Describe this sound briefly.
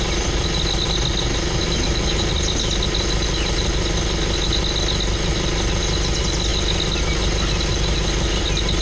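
Steady low hum of a safari jeep's idling engine.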